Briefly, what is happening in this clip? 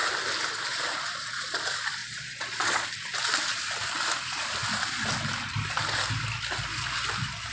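Leaves of tall grass and crop plants rustling and swishing as someone pushes through them on foot.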